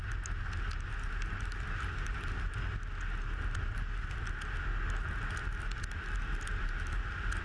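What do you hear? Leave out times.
Rally car driving at speed: a steady, unbroken rumble of engine, tyres and wind, with no let-up.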